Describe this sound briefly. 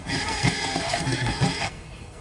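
ZCUT-10 automatic rotary-disc tape dispenser running.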